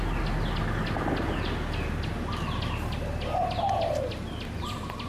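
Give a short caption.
Wild birds calling.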